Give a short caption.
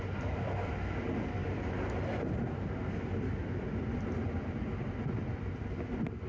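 Toei 5500 series electric train running at speed, heard from inside the car: steady running noise of wheels on rails, with a crackling of heavy rain against the train.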